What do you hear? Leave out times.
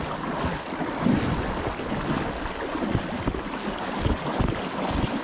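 Fast Kenai River current rushing and splashing close to the microphone.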